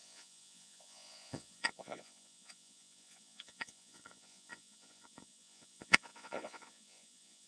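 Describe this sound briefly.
Scattered small clicks, taps and scrapes of metal 3-jaw lathe chuck parts being handled and greased by hand as the chuck body is put back together.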